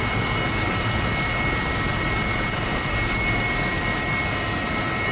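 British Army AH1 Wildcat helicopter in flight, heard from inside its cabin: a steady rush of rotor and turbine noise with several steady high-pitched whines running through it.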